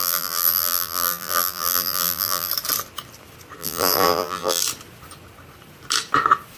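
Steel lock pick working the pins of a Russwin pin-tumbler cylinder under tension: a fast stream of small metallic ticks and scrapes that stops about two and a half seconds in when the lock opens. A few separate metallic clicks follow as the opened cylinder is turned and handled.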